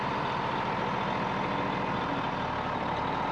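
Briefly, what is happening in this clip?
Diesel engine of a 2004 Sterling plow/spreader truck idling steadily, getting louder as the microphone moves up along the truck toward the cab.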